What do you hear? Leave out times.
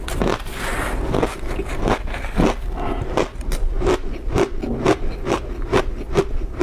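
Shaved blender ice mixed with milk powder being bitten and chewed. A rapid, continuous run of crisp crunches and crackles.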